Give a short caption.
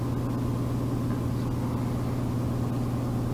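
Steady low electrical hum with fainter higher tones over a noise floor: room tone.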